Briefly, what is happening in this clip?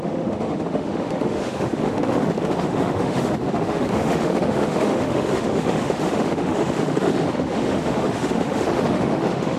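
Wind rush and wheel-on-rail running noise at the open door of a moving passenger train, with scattered knocks from the rails.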